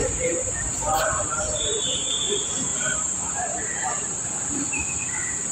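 Steady high-pitched insect drone, with a few faint bird chirps over it.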